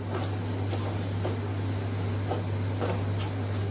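Wooden spatula stirring and scraping a thick masala paste in a nonstick kadai: soft, irregular scrapes and light taps over a faint sizzle, with a steady low hum underneath. The paste is being sautéed until its raw smell cooks off.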